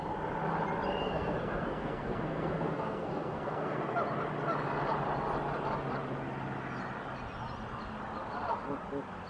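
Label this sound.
goose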